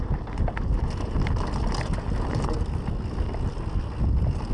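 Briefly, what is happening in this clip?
Mountain bike rolling fast down a dirt singletrack: a steady low rumble of tyres on dirt and wind buffeting the microphone, with sharp clicks and knocks from the bike all the way through.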